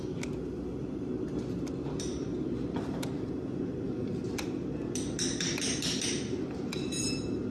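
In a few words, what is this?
hoof nippers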